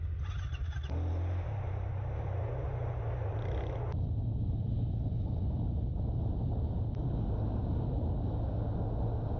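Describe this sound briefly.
Four-wheeler (ATV) engines running while riding a rough dirt trail, heard from an onboard camera as a constant low rumble with scattered knocks and clatter from the bumps. The sound shifts abruptly several times.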